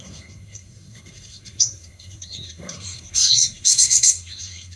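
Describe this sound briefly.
Male olive-backed sunbird singing.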